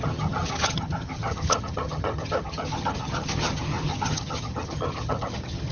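A Labrador retriever panting in quick, even breaths, with a few sharp clicks about a second and two seconds in.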